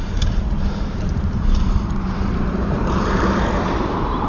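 Road bike tyres rolling over a wet path with steady wind rumble on the chest-mounted microphone; about three seconds in, a hiss of tyres through standing water grows louder.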